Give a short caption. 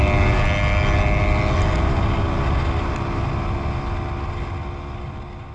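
Modified Honda Winner 150 single-cylinder motorcycle engine running on the road, heard from the rider's seat with wind rushing past.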